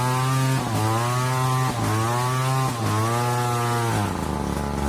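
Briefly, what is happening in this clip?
Two-stroke chainsaw at full throttle, ripping a plank lengthwise off a squared timber.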